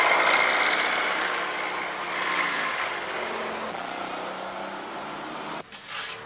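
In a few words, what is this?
street traffic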